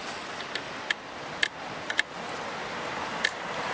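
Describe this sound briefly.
Road traffic passing.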